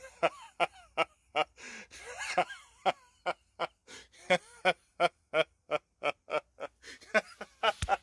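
A man's uncontrollable laughing fit: a long run of short pitched bursts, about three a second.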